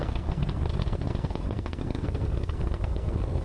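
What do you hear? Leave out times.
Falcon 9 rocket's nine Merlin engines during ascent, heard from a distance: a steady deep rumble laced with dense crackling.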